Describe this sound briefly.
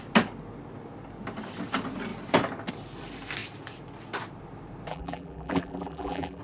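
Plastic clicks and knocks as the ink cartridge access door of an HP Officejet Pro 8100 inkjet printer is opened and handled.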